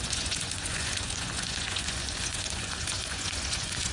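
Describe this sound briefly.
Whole masala-coated fish shallow-frying in oil on a dosa griddle: a steady sizzle thick with small crackling spatters.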